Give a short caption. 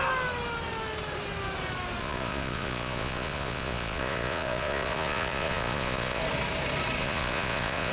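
A convoy of WWII military jeeps driving slowly past, their engines running steadily.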